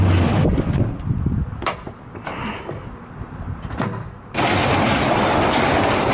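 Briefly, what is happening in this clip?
Plastic tackle boxes clacking and a storage drawer sliding shut, with a few sharp clicks of its latch.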